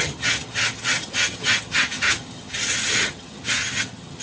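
Schick Type L injector razor scraping through lather and two days' stubble in short strokes, a dozen or so quick rasps about two or three a second, with a few longer strokes past the middle.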